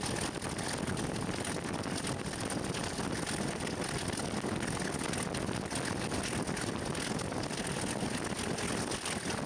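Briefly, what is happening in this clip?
English Electric Class 37 diesel locomotive, with its V12 12CSVT engine, running steadily under power at line speed. It is heard from just behind the loco, mixed with rushing air and rail noise.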